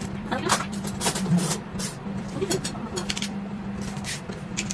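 Light knocks, taps and scrapes of wooden bed-base slats being handled and fitted together on a wooden floor, scattered irregularly over a steady low hum.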